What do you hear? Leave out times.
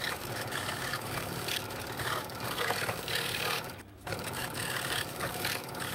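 Scroll saw running steadily as its blade cuts through a board along a pattern line.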